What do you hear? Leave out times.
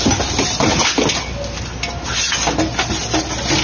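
Plastic wrapping rustling and crinkling, with irregular knocks and scrapes, as a heavy welding machine and its cables are lifted out of a cardboard box and the foam packing is pulled free. A steady high hiss runs underneath.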